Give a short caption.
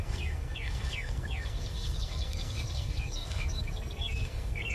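Several songbirds singing in repeated bursts of quick chirping phrases, over a steady low rumble.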